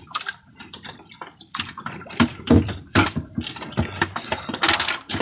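Irregular light clicks and knocks of a fishing hand line and its hooks being handled in a small wooden outrigger boat, with a few sharper knocks in the second half.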